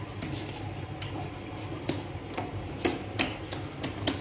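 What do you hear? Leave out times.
Working noise in a Sangak bread bakery.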